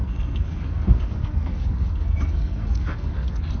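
Huskies play-wrestling: a soft whine and scattered scuffling clicks over a steady low rumble.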